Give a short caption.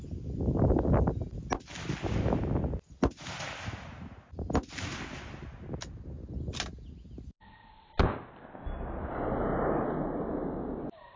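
6.5 Creedmoor bolt-action rifle firing: several sharp cracks with rushing noise between them.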